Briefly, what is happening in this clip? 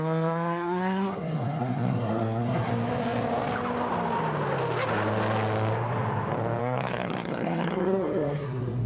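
Nissan S14 Silvia drift car's engine revving up and down through a drift.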